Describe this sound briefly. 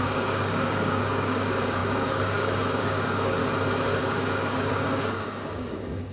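Electric countertop blender running, whirring a thin batter of yogurt, gram flour, spices and water.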